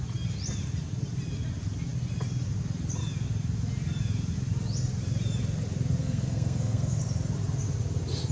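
Steady low rumble of vehicle engine noise, with several short, high rising chirps over it.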